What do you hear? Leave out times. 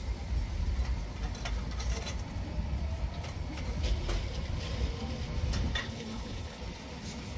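Metal spoons and ladles clinking and scraping against stainless-steel mixing bowls and pots, in irregular clicks over a steady low rumble of background din.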